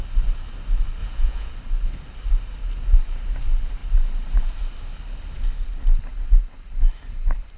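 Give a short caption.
Wind buffeting the camera microphone, a gusty low rumble with uneven peaks, over a faint wash of breaking surf.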